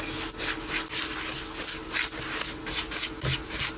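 A red spatula stirring and scraping a dry mix of white sugar, brown sugar and ground cinnamon around a stainless steel bowl, in quick repeated scraping strokes.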